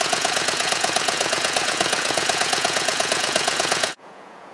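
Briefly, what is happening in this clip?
Vintage Excelsior V-twin motorcycle engine running with an open exhaust, popping in a quick, even rhythm.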